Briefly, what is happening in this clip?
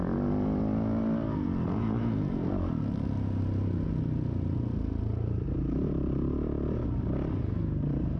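Yamaha dirt bike's engine running hard along a motocross track, the revs climbing and dropping again and again as the rider accelerates, shifts and backs off.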